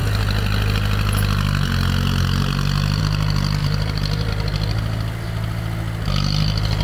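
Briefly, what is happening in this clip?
Diesel engine of heavy earthmoving machinery running steadily, its engine speed rising and falling a little now and then.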